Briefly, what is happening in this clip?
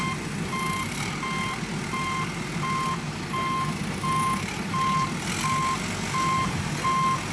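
Truck reversing alarm beeping steadily over a rumbling truck engine.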